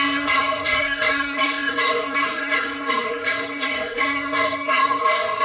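A church bell rung in quick, even strikes, about three a second, with its ringing carrying on between the strokes.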